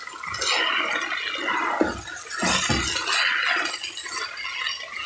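Okra, onion and tomato frying in oil in a non-stick pan with a steady sizzle while a spatula stirs them, with a few soft scrapes and knocks of the spatula against the pan in the middle.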